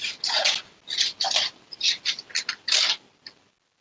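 Scissors cutting through a magazine page in a run of about seven short, faint snips.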